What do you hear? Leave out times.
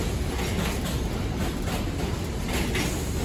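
An NYC Subway D train of R68 cars passing on elevated track without stopping: a heavy, steady wheel rumble with quick clickety-clack over the rail joints.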